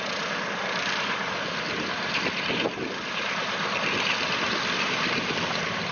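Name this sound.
propeller aircraft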